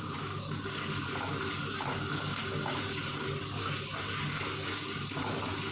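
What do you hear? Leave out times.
Minced pork, onion and mushroom sizzling in a frying pan as a spatula stirs them, with occasional knocks and scrapes of the spatula against the pan. The pork is being sautéed until it browns a little.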